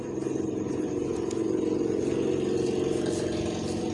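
Onions and ginger-garlic paste frying in hot oil in a karahi, sizzling faintly as a wooden spoon stirs them, under a steady low hum that is the loudest part of the sound.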